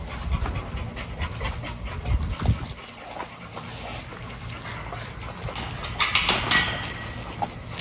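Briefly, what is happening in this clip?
XL pitbulls panting and chewing raw chicken, with many short crunching clicks.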